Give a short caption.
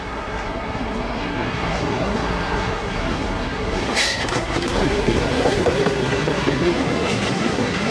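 Hungarian M62 diesel locomotive with its two-stroke V12 diesel engine running under power as it approaches, passes close by and fades into the distance.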